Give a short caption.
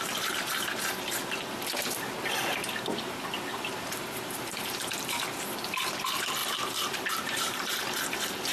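MilliQ water splashing and dripping in irregular spatters as slides and their containers are rinsed, the rinse water poured off through a plastic funnel into a bottle.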